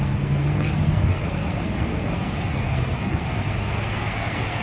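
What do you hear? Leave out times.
A distant engine hum, steady and low, under a light wash of wind or outdoor noise.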